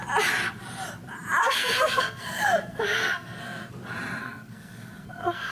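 A young woman gasping and whimpering in fright: a string of sharp, breathy gasps with short pitched cries between them, thinning out in the second half.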